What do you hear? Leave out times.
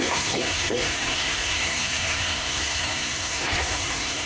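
Pork pieces sizzling steadily in hot oil in a wok on a gas burner, with a metal spatula scraping and clinking against the wok as they are stirred.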